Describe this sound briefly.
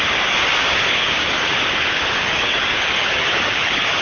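Heavy hailstorm: hailstones and rain pelting the ground and surrounding surfaces in a loud, steady hiss without a break.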